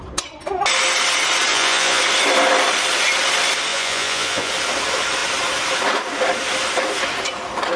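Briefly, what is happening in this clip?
Drill press running a step drill bit through a flat steel bar.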